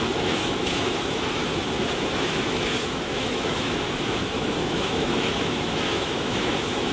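Muscovy duck meat stir-frying in a large pan: a loud, steady sizzle.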